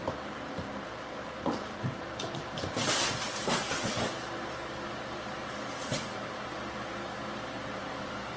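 Kittens wrestling on a hardwood floor: a string of soft knocks, bumps and scuffles, loudest and thickest about three seconds in, then dying away, over a steady background hum.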